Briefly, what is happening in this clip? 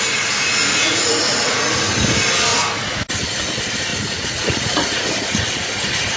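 Loud, steady rasping hiss of metal fabrication work on a steel machine frame.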